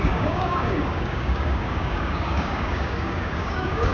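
Busy arcade din: a steady low hum of game machines under background voices, with basketballs being shot at an arcade basketball hoop.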